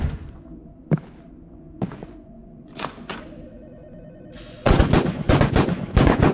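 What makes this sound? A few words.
gunshot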